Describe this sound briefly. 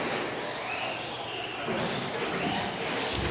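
Several Traxxas Slash electric RC short-course trucks racing, their motors and gears whining and gliding up and down in pitch as they speed up and slow down. A few sharp knocks are heard.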